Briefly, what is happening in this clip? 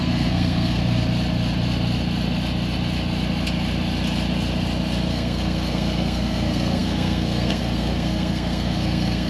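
Small petrol engine of a chipper-shredder running steadily while compost material is fed into its hopper, with scattered faint ticks over the engine hum.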